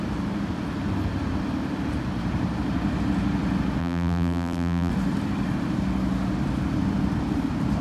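Steady low engine rumble of idling or slow-moving vehicles, with a constant low hum and no sharp events.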